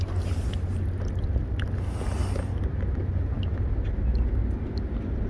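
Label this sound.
boat handling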